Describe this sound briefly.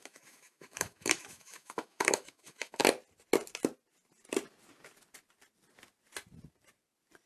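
Die-cut cardboard pieces being pressed out of a printed card sheet by hand: irregular short snaps and tearing sounds as the card tabs break, in clusters with brief pauses between.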